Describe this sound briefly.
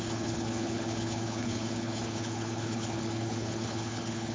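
GE window air conditioner running, heard from its outdoor side.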